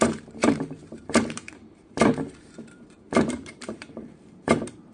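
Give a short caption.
Homemade shear made of two old circular saw blades snipping through a paper sanding disc.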